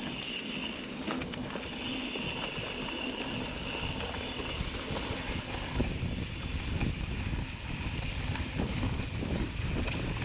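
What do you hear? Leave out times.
Mountain bike descending a rocky dirt singletrack: wind rumbling on the handlebar-mounted camera's microphone and the tyres rolling over dirt and stones.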